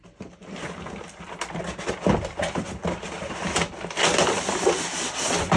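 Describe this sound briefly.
Hands handling and opening a cardboard toy train box.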